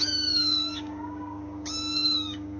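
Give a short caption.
Kittens meowing.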